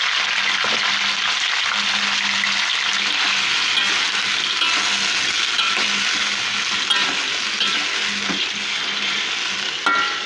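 Pre-boiled chicken pieces sizzling as they fry in hot oil with garlic and ginger in a metal wok. The sizzle is steady and eases slightly toward the end. A metal spatula scrapes and knocks against the wok about six times while stirring.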